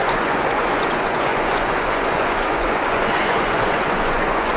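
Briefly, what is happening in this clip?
Steady rush of a shallow river current around wading legs.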